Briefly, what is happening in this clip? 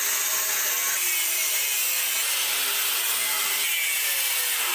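Angle grinder cutting into a thick steel tank, the disc biting into the metal without a break.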